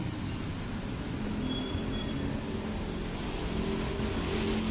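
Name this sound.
road traffic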